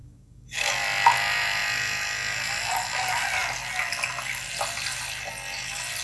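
Homemade mini water pump driven by a small DC motor running, with a steady motor whine and a jet of water splashing into a plastic tub. It starts suddenly about half a second in and cuts off near the end.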